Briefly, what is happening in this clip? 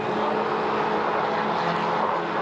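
Stainless-steel electric immersion (stick) blender running steadily in a tall plastic beaker, whipping milk, cheese, sugar and whipped-cream powder into a cream.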